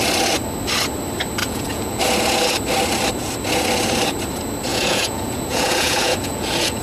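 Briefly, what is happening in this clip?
Laguna Revo 1836 wood lathe running with a steady high whine, while something is pressed against the spinning Afghan pine box in repeated, irregular rubbing bursts as abrasive paste is worked onto the wood.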